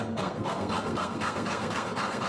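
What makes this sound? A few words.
hand saw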